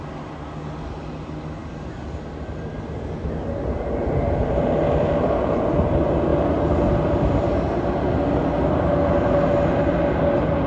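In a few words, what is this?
jet engine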